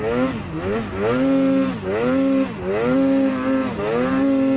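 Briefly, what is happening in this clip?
Polaris Pro-RMK 800 snowmobile's two-stroke engine revving in quick repeated throttle blips and held at high revs as the sled is ridden through deep powder.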